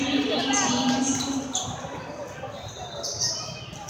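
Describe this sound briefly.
Indoor volleyball rally in a large, echoing hall: a serve and the ball being struck and passed, sharp impacts, with players' footwork on the court and voices calling out.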